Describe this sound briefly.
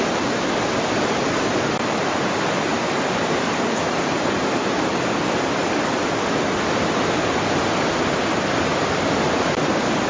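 White-water mountain river rushing over boulders through a narrow rock gorge: a steady, even rush of water that never lets up.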